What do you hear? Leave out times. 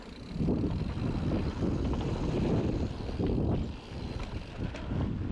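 Wind buffeting the action camera's microphone on a fast mountain bike descent, with the tyres rolling over a packed dirt trail.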